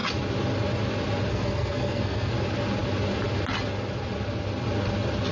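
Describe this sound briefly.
Chinese cleaver slicing a carrot into sticks on a plastic cutting board.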